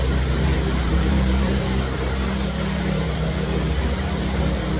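Steady low hum with an even faint hiss: room noise from running machinery or equipment, with no voice.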